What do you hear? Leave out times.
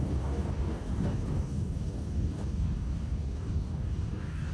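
A deep, steady low rumble that slowly dies away, the drawn-out tail of a film explosion.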